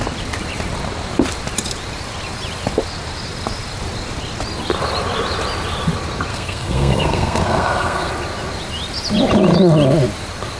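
A man snoring in his sleep: two drawn-out snores about six and a half and nine seconds in, the second louder. A sudden loud burst comes right at the end.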